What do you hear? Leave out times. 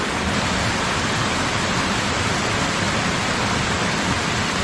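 Waterfall: a steady rush of falling water that holds an even level throughout.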